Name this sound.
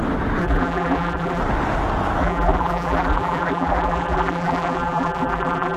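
jet airliner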